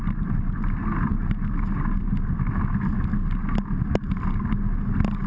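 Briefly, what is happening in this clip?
Steady muffled rumble of a mountain bike ride picked up by a handlebar-mounted camera.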